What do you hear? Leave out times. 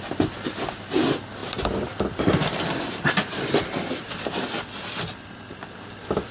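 Light handling and movement noises in a small room: scattered soft knocks, taps and rustles.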